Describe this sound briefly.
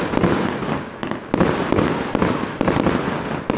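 Maxsem MC301 consumer fireworks cake (300 shots, 30 mm caliber) firing continuously.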